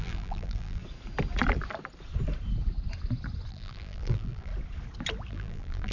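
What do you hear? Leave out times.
Water lapping around a jet ski's hull under a steady low rumble.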